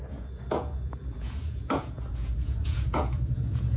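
Cricket ball bounced on the face of a Kookaburra Kashmir willow cricket bat in a ping test of the willow's rebound: three sharp knocks a little over a second apart.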